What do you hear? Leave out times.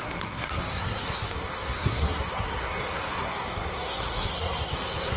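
The Schubeler 120 mm electric ducted fan of an Avanti XS RC jet whining at low throttle while taxiing.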